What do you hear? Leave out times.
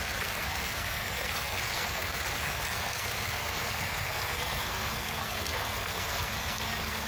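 Creek water flowing steadily over rocks, an even, continuous sound.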